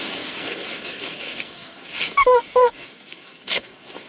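Nylon sleeping bag rustling as it is handled, then two short high-pitched calls about half a second apart, a little past halfway, and a brief sharp rustle near the end.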